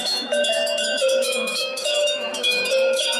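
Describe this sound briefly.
A row of metal cowbells of different pitches, hung from a wooden pole, struck by hand in a fast, continuous run of ringing notes that form a tune.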